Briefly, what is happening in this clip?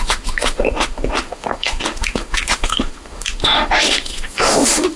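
Close-miked chewing and biting of braised pork skin and meat: rapid, wet, sticky mouth clicks throughout, with a few louder bites.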